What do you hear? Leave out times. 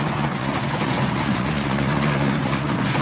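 Horse-drawn manure spreaders at work: a steady mechanical clatter and rumble from the ground-driven beaters and wheels, easing a little as the teams move away.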